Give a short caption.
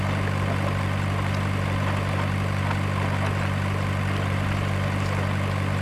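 Heavy truck engine idling steadily, a low even drone.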